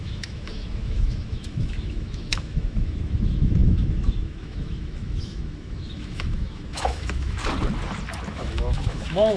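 Steady wind rumbling on the microphone on an open boat deck, with a few sharp clicks of fishing tackle. Near the end there is a short grunt-like vocal sound as a fish is hooked.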